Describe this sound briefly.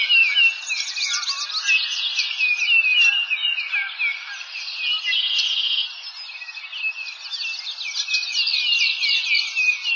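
A dense chorus of many small birds chirping and twittering, a continuous stream of quick, high notes.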